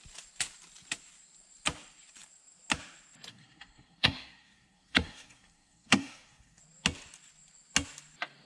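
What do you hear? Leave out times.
Chopping into large green bamboo with a blade.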